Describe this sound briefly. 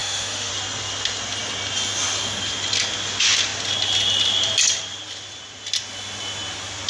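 Small irregular clicks, taps and scrapes of a screwdriver on a switch's terminal screw and plastic housing as a wire is tightened in, over a steady low hum.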